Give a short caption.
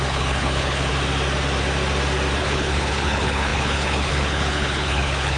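Heavily loaded logging truck's diesel engine working hard.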